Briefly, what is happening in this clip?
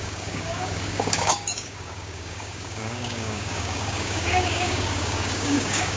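Chicken hot pot broth boiling in a steel pot on a tabletop gas burner, a steady low bubbling rumble.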